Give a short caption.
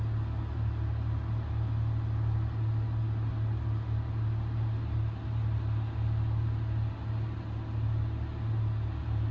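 Off-road vehicle's engine running steadily at low speed, a deep, even drone with no pauses.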